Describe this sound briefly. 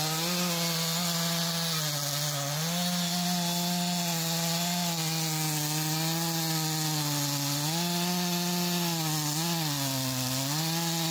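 Stihl 461 chainsaw at full throttle cutting through a thick locust log, its note dipping slightly and recovering as the chain bites.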